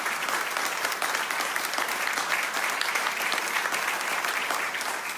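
Audience applauding: many hands clapping, steady and loud.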